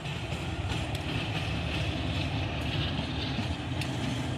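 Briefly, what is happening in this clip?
BB 303 diesel-hydraulic shunting locomotive running as it moves tank wagons, with the wagons' steel wheels clicking over rail joints. After a short break, the locomotive runs alone with a steady low engine hum.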